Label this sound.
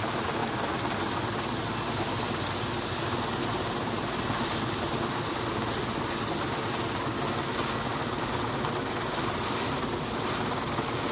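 helicopter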